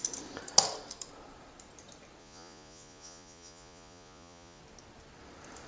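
A metal tablespoon clinks against a stainless steel mixing bowl, with a sharp clink about half a second in. After that come faint scattered ticks and scrapes as sugar is scooped from a glass jar.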